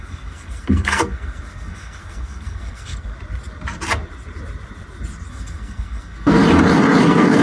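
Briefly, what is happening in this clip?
Hand sanding of a wooden hammer handle with sandpaper.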